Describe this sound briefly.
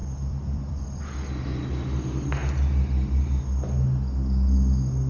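Insects chirping in repeated short, high-pitched bursts over a low, steady engine hum that slowly grows louder, with a couple of faint knocks.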